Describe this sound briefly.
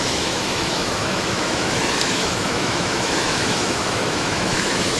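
Steady rush of a small rocky mountain stream running over stones.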